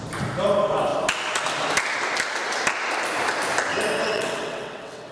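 Celluloid table tennis ball struck by rubber-faced bats and bouncing on the table during a rally, a few sharp clicks in the middle, over loud voices.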